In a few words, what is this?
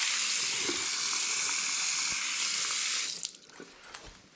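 water tap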